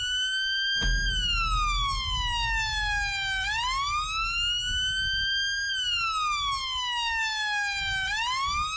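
A wailing siren, its pitch rising and falling slowly in about two full sweeps, over a low rumble that comes in about a second in.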